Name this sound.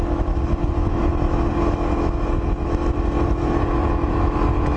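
boat engine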